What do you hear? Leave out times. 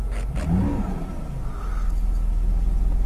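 Mercedes 500SL V8 engine idling steadily, heard from inside the cabin.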